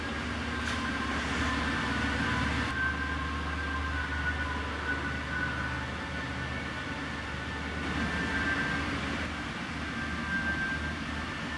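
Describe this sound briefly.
Steady low mechanical rumble and hum of room noise inside a large hangar, with faint higher tones coming and going.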